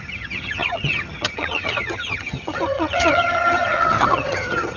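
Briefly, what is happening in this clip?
A flock of meat chickens clucking and squawking.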